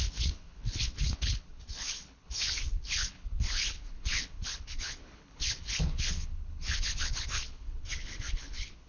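Bare hands rubbing palm against palm right at a microphone: a run of dry swishing strokes, a few each second, with soft low bumps and a couple of brief lulls.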